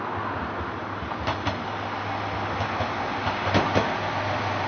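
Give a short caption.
Single-car diesel railcar approaching and pulling in.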